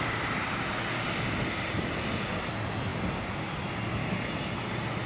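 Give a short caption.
Boeing 747 freighter's four jet engines running at low thrust as it taxis onto the runway: a steady, loud engine noise with whining tones that slowly shift in pitch.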